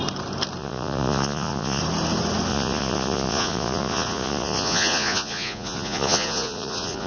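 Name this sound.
car engine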